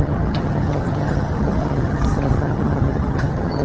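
Steady city street noise, with traffic running, picked up by a body-worn camera's microphone.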